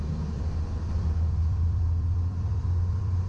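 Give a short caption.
Stock BMW E36 Compact lapping a race track, heard from inside the car: a loud, steady low drone of engine, road and wind noise. The engine note rises and falls faintly in places.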